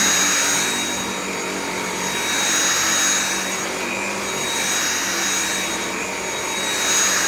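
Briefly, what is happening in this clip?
Stick vacuum cleaner running on carpet: a steady high motor whine over rushing airflow.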